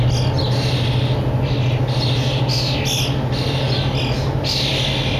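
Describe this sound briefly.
European starling fledglings giving repeated harsh, raspy begging calls as an adult feeds them beak to beak.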